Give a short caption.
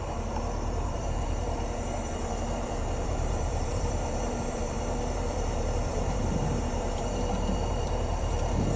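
Concrete line pump's engine running at a steady idle, a constant low drone with no pump strokes or knocks.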